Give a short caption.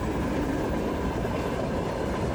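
A long train's wagons rolling past without a break, the wheels clattering over the rails, with a thin steady high whine running through it.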